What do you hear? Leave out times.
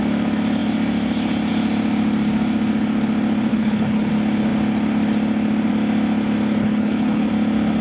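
Concrete poker vibrator's drive motor running steadily, a continuous loud hum, while its needle works wet concrete.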